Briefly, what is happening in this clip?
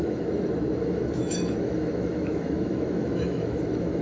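A forge running with a steady low roar throughout, with a few faint light clinks of steel as a grill rack and a red-hot pigtail are worked onto a steel rod.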